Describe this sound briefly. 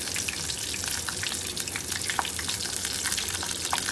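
Battered tofu pieces deep-frying in a small pot of hot oil: a dense sizzling hiss full of small crackles.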